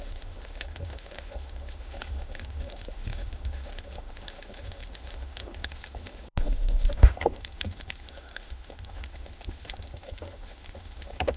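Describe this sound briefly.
Underwater sound picked up by a camera in its housing: a steady low water rumble with scattered clicks and knocks.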